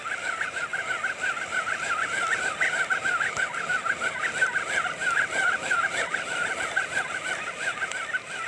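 Spinning reel being cranked steadily to retrieve line with a fish on, giving a continuous whirring whine that wavers several times a second.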